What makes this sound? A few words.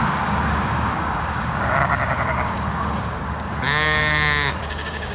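sheep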